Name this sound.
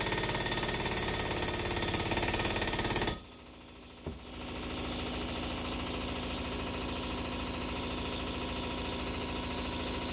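impact wrench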